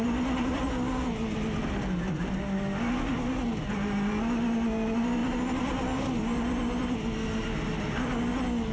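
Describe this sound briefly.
Suzuki Hayabusa inline-four motorcycle engine of a rally buggy, heard loud from inside the cockpit, running hard at high revs under load, its pitch dipping briefly a few times and climbing again.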